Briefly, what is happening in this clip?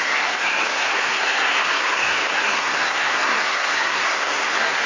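Audience applauding steadily: a sustained wash of many hands clapping at an even level throughout.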